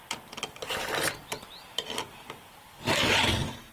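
Round file rasping across a cutter tooth of a .325 Stihl saw chain in forward push strokes, sharpening the chain by hand: a short stroke about a second in and a longer, louder one about three seconds in, with a few light clicks between.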